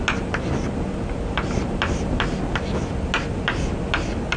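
Chalk writing on a blackboard: a string of faint, irregularly spaced sharp taps and clicks as the chalk strikes and strokes the board.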